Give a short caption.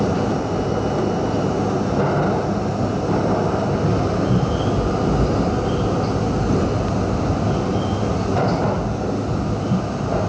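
R32 subway train running underground, heard from the front of the car: a loud, steady rumble of wheels on rail with a constant low hum.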